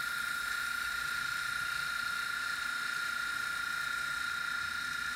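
Sound decoder of a Fleischmann N gauge class 193 model locomotive playing its air-compressor sound through the model's small speaker: a steady hiss with a constant high tone.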